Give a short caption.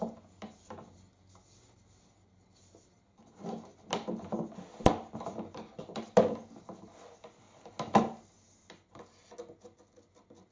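Carbon-fibre shooting-stick poles being handled and fitted together: scattered clicks and knocks from the sections and their joints, with stretches of rubbing and scraping, and the poles now and then tapping on a wooden tabletop.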